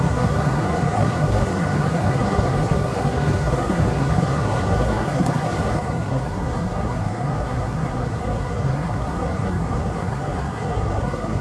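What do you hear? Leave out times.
Steady background hum and hiss of the workbench room, with no distinct events.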